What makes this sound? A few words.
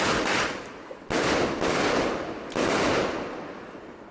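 fireworks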